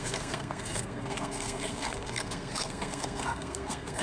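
Small cardboard gashapon kit box being opened and handled by hand: scattered light clicks and rustles of the cardboard flaps and tabs.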